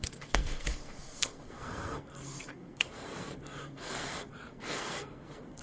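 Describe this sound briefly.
Close-miked chewing of a mouthful of grilled thin-sliced beef brisket (chadolbaegi), with wet mouth clicks and breaths between bites.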